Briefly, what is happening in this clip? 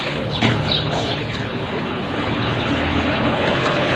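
Steady low outdoor background rumble, like distant traffic.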